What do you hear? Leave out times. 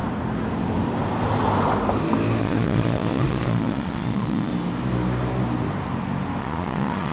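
A vehicle drives past on the street.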